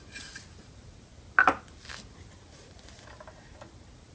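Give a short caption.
Handling noises from a wooden box coffee grinder and its small drawer being turned over and set about on a wooden workbench: scattered clicks, light knocks and rubbing of wood and metal.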